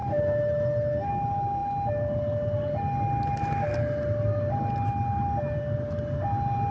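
Railway level-crossing warning alarm sounding a two-tone hi-lo signal, swapping between the higher and lower tone about once a second, over a steady low rumble. It warns that a train is approaching the crossing.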